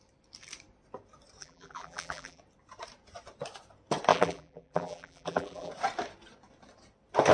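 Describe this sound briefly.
Handling noises from unpacking a torch: plastic wrap and a cardboard box rustling, with a few sharp knocks of parts set on the glass tabletop.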